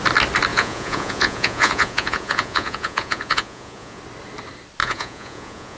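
Computer keyboard typing: a quick run of keystrokes for about three and a half seconds, a pause, then a few more keys near the end.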